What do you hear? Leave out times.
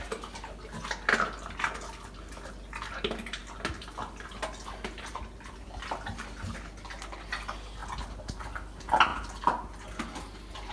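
American Bully dog chewing and crunching raw chicken bones: wet chewing with irregular sharp cracks.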